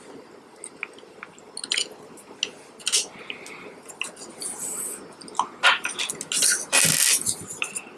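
Small plastic light parts and their cable being handled on a wooden tabletop: scattered light clicks, taps and rustles, with one louder brief scrape about six and a half seconds in.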